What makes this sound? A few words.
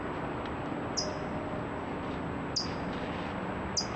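animal chirp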